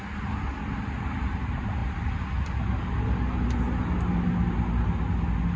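Tesla Model X falcon-wing doors powering down: a steady motor hum that grows stronger about halfway through, with a few faint ticks, over a low rumble.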